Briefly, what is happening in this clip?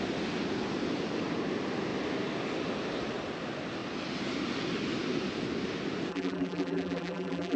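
Ocean surf: a steady rushing wash of waves.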